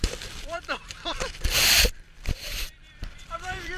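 Knocks and rubbing of a mud-covered action camera being handled, with a short loud hiss about halfway through, and people's voices and laughter around it.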